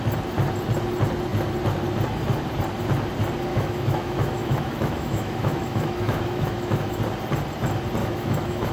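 Gym treadmill running at jogging speed, with feet thudding on the belt nearly three times a second over the steady whine of its motor.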